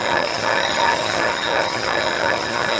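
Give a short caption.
Monarch engine lathe running with its spindle turning: a steady mechanical whir of the headstock gearing with a high, even whine over it.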